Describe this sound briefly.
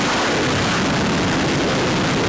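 F/A-18F Super Hornet's twin jet engines at full launch power during a carrier catapult launch: a loud, steady rush of jet noise.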